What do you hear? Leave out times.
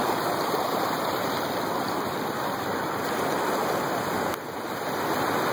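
Steady rushing noise of surf washing onto a sandy beach.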